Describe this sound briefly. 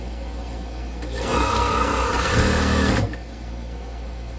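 Sewing machine stitching fabric strips onto a paper foundation in two runs.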